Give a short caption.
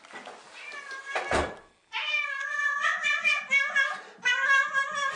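Black-and-white domestic cat meowing.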